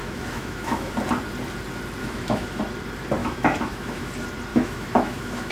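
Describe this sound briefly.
Wooden spoon stirring fried onions and eggs in a nonstick frying pan.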